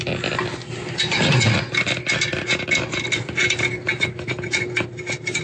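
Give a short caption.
Small metallic clicks, taps and scrapes of nuts being fitted by hand onto the flange studs of an aftermarket sport catalytic converter under a car, irregular and scattered throughout, over a faint steady hum.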